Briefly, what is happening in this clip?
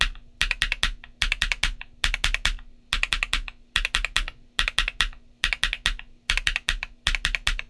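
Typing on a stock Portico68 BL mechanical keyboard with MMD Princess Linear 53g linear switches and MT3-profile ABS keycaps.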